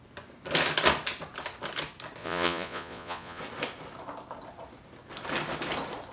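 A plastic bag of dried cranberries crinkling as it is handled, with light clicks and taps as a measuring spoon scoops cranberries out and drops them into a plastic bowl. The sounds come in short clusters, loudest about half a second in.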